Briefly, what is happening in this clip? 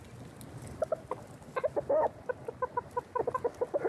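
Chickens clucking.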